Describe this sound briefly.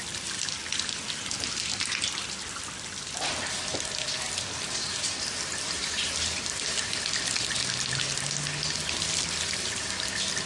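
Water running from a tap and splashing over hands being washed, a steady spatter with now and then a sharper splash.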